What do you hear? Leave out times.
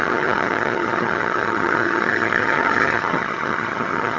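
Motorcycle riding at a steady cruise, its engine and the road and wind noise heard from on the moving bike.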